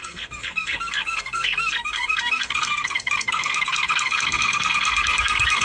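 A dog's squeaky toy squeaked over and over as the dog chews on it: a fast run of high rising-and-falling squeaks, several a second, growing louder.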